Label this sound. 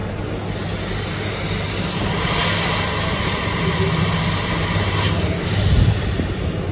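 hot air gun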